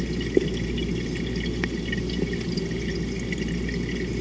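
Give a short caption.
Steady running, pouring water with a few sharp clicks scattered through it.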